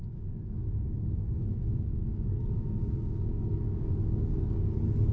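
Car driving along a road, heard from inside the cabin: a steady low rumble of road and engine noise that grows a little louder, with a faint thin hum joining about halfway.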